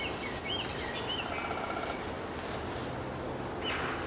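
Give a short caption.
Small birds chirping and singing over a steady background of outdoor noise.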